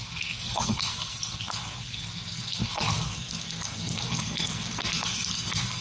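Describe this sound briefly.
Outdoor forest ambience: a steady high hiss with many scattered sharp ticks and crackles, over a faint low hum.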